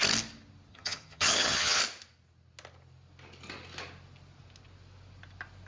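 An alloy wheel and tire being fitted onto a car's front hub: a couple of knocks, a loud brief scraping rush as the wheel goes on, then scattered light metallic clicks.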